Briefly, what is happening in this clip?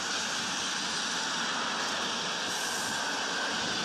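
Freight train hauled by a PKP ET42 electric locomotive passing close at speed.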